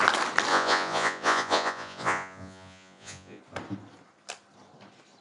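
Audience applauding for about two and a half seconds, then dying away, with a few scattered light knocks afterwards.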